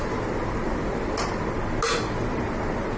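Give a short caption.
A metal spoon clinking and tapping against a metal baking tin while spreading sauce over bread layers.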